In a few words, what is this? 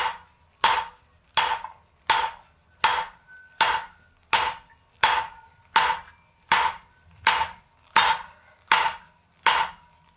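hammer and anvil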